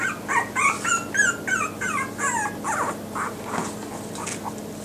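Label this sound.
puppy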